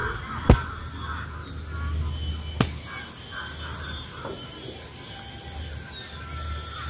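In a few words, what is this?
bird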